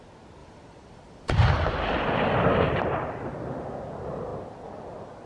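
A single hunting-rifle shot about one and a half seconds in, its report rolling and echoing around the mountain slopes and fading over about four seconds, with a fainter crack about a second and a half after the shot.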